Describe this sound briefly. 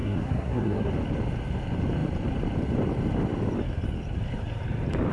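A motorcycle in motion.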